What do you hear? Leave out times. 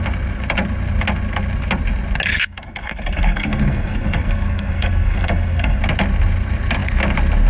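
Land Rover Discovery 300 Tdi's 2.5-litre four-cylinder turbo-diesel running at low revs as the 4x4 crawls along a muddy track, with frequent small ticks over the engine.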